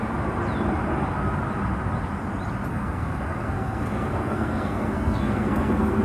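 Steady low outdoor rumble with a faint, even hum under it, and a few faint, short high bird chirps.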